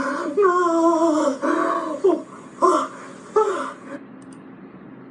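A man's drawn-out, high-pitched moaning vocalisations, wordless and wavering in pitch, played back through a computer's speakers. They cut off about four seconds in, leaving only faint hiss.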